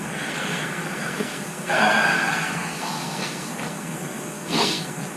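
A man breathing through his nose during a pause: soft breaths, a longer, louder exhale about two seconds in, and a short, sharp one near the end.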